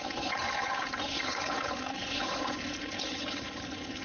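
Fresh borlotti beans poured from a wooden bowl into a terracotta pot of vegetables, tumbling and rattling in a dense rush. The rush eases after about two and a half seconds, leaving a steadier, quieter hiss.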